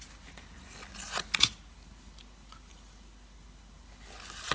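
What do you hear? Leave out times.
Tarot cards being dealt from the deck onto a wooden table: quiet rustling.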